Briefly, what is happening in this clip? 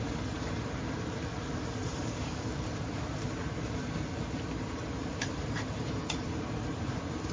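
Mango pieces sizzling as they fry in a metal pot of hot oil and caramelised sugar, stirred with a metal spoon. The sizzle is steady, with a few sharp clicks of the spoon against the pot.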